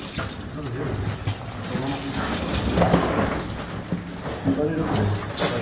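Indistinct voices of people talking and making effort sounds, mixed with irregular scuffs and knocks.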